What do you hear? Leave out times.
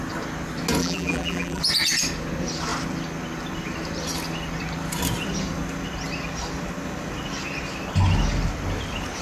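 Scattered clicks and taps as hands handle a paper banknote and a small plastic glue bottle on a galvanized metal sheet.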